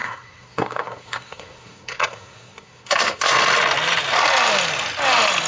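A few light clicks of tools and parts being handled, then a small motorised tool whirring with a falling pitch in a long run from about three seconds in, as the 8 mm bolts holding the ignition coils are undone.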